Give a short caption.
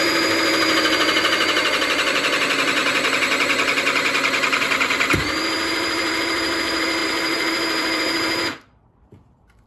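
Battery-powered electric hydraulic pump motor starting and running with a steady whine, driving a hydraulic crimping head.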